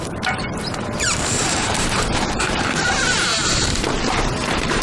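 Outdoor ambience: insects buzzing high, with scattered short clicks.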